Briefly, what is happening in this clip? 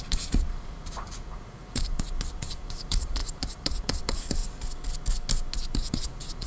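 Flat paintbrush loaded with acrylic paint scrubbing across paper in quick, scratchy back-and-forth strokes, with a few brief pauses.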